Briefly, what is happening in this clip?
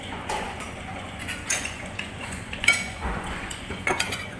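Spoons and forks clinking against plates and bowls as several people eat at a table.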